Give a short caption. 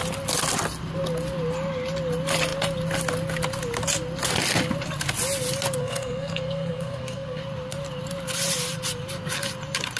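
Split bamboo strips being handled and laid out on bare dirt: scattered light clicks and knocks as strips are picked up, tapped and set against each other.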